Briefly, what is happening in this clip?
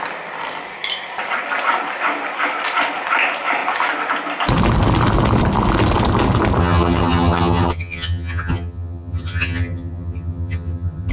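Kitchen cooking sounds. First, chopsticks stir a sauce being thickened with potato starch in an enamel pot.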